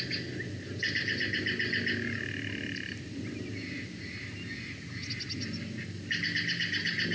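A bird calling in quick trilled runs of repeated notes, about eight a second, in several bouts, the longest near the end. A low steady hum runs underneath.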